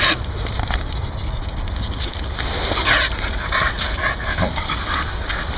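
A dog breathing hard with its nose to the ground: quick, short sniffs and pants, repeated throughout.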